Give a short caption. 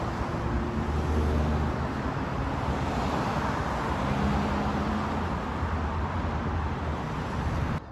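City street traffic: cars and other vehicles passing, a steady wash of engine and tyre noise.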